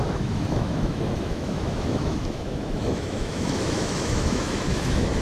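Sea waves washing and breaking against shore rocks, with wind rumbling on the microphone. The hiss of the surf grows louder past the middle.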